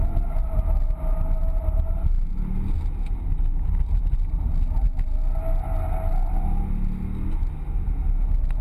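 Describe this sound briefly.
Corvette Z06 V8 revving up and down under hard driving, heard inside the cabin as a loud, heavy rumble.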